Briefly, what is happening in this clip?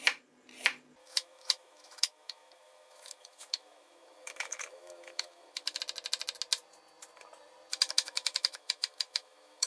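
Kitchen knife cutting white radish (daikon) on a plastic cutting board.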